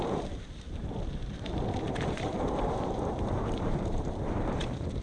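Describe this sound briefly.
Mountain bike riding fast down a dirt trail: a loud, continuous rumble of wind buffeting the camera microphone and tyres over the ground, swelling and easing, with a few sharp knocks and rattles of the bike over bumps.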